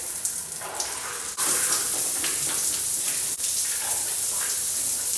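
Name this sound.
shower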